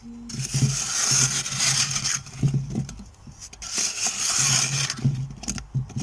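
Steel spoon scraping around a steel pan as fried badusha are turned in warm sugar syrup, in two stretches of a second or two each, with a few light clinks between.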